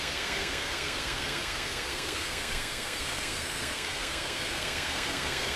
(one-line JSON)
{"title": "Каптаруны, Беларусь - Kaptaruni by day", "date": "2015-08-23 14:17:00", "description": "wind in the nearby Sleepy Hollow\ncollection of Kaptarunian Soundscape Museum", "latitude": "55.11", "longitude": "26.26", "altitude": "227", "timezone": "Europe/Vilnius"}